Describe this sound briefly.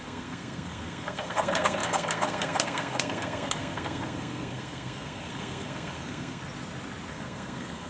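186F single-cylinder air-cooled diesel engine running.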